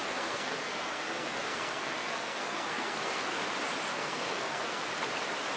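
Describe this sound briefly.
River rapids rushing steadily over rocks, an even, unbroken roar of water.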